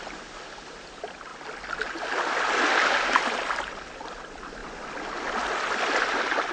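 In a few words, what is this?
ocean waves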